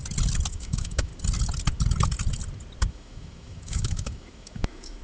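Typing on a computer keyboard: an irregular run of key clicks as several lines of code are entered.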